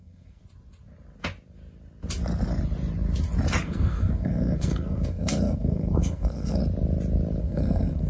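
Domestic cat purring steadily close to the microphone, starting about two seconds in, with a few light clicks over it.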